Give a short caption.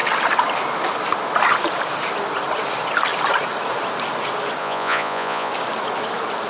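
Bird calls over a steady low hiss: a few short calls.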